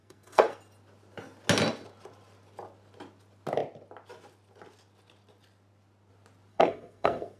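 Chef's knife chopping potato on a plastic chopping board: separate sharp knocks of the blade on the board, a second or more apart, the loudest about one and a half seconds in and a quick pair near the end, with quieter clatter of potato cubes being gathered in between.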